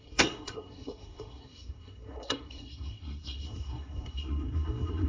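Birds chirping faintly in the background, broken by a few sharp knocks or clinks about a half and two and a half seconds in; a steady low hum comes in near the end.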